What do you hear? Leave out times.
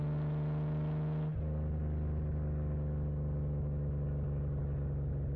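Exhaust of a 1971 Opel Commodore A GS's 2.8-litre straight-six while driving, recorded right at the twin tailpipes. The note rises in pitch as the car pulls.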